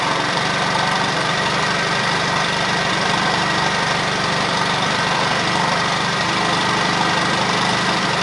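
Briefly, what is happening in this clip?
Yamaha 9.9 hp four-stroke outboard running steadily at idle on a test stand, its lower unit in a barrel of water.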